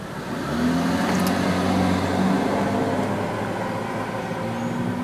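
Low hum of a motor vehicle's engine, swelling about half a second in and then fading, with a weaker rise again near the end.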